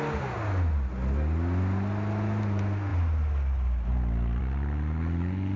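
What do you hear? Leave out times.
A UAZ off-road vehicle's engine revving up and down over and over as the truck works its way through a deep mud rut.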